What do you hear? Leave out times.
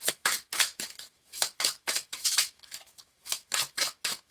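A tarot deck being shuffled by hand.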